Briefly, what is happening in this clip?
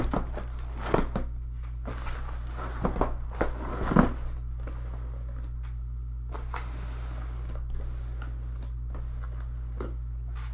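Sealed trading-card boxes and their wrapping being handled on a table.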